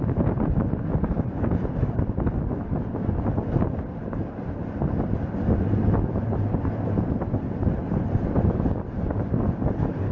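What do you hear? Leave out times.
A tram running along its rails, heard from on board: a steady rumble of wheels and running gear with many short clicks and knocks from the track.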